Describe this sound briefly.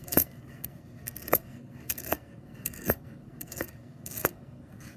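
Copper pennies clinking against each other as a stack from an opened roll is slid and spread apart by hand.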